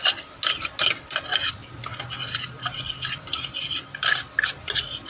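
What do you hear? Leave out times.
A metal fork scraping tuna out of a tin can: a run of irregular scratchy scrapes and sharp metallic clicks against the can's rim.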